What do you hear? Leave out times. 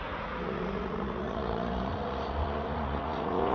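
Volkswagen Golf cars driving past.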